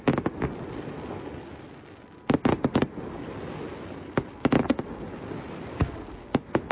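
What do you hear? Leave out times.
Aerial fireworks display.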